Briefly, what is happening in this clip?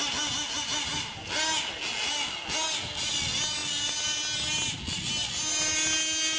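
Radio-controlled model motorcycle's motor running at high pitch, revving up and down.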